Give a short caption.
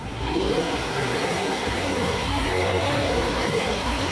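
Hoover SmartWash Pet Complete carpet washer switched on.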